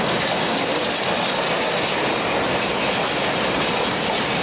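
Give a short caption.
Diesel locomotive horn of a passenger train, a GE U11B, sounding one long multi-tone blast.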